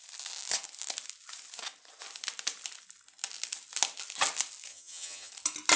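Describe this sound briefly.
Plastic packaging, bubble wrap and a clear plastic bag, crinkled and pulled open by hand.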